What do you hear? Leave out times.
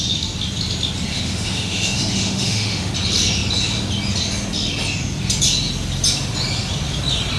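Birds chirping busily in the background, over a steady low hum.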